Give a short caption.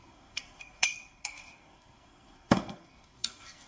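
Metal spoon stirring chia seeds and coconut milk in a ceramic bowl, clinking against the bowl's sides again and again.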